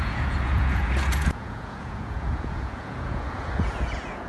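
Street background with a steady low rumble of traffic and a brief clatter about a second in. About one and a half seconds in it cuts off suddenly, leaving a much quieter, faint outdoor background.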